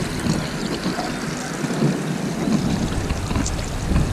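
Wind buffeting the microphone as a low rumble that drops away about a second in and comes back after nearly three seconds, over a faint trickle of running water.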